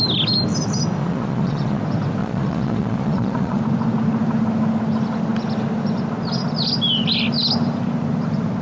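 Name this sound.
bird, tractor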